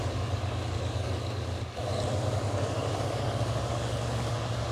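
Heavy diesel engines running steadily with a low rumble, from the yard's motor grader and the passenger train's diesel locomotive. The rumble drops briefly about two seconds in.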